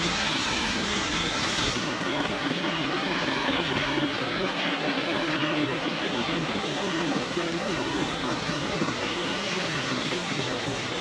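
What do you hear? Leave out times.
Miniature railway train running on its track, a steady rumble and rattle of wheels on rail.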